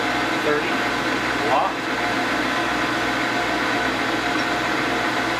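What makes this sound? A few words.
metal lathe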